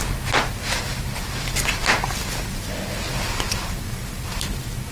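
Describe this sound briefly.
Finger and hand joints being manipulated by a chiropractor, each cracking with a single sharp pop.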